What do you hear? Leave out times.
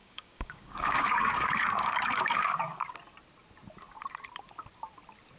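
Scuba diver exhaling through a regulator underwater.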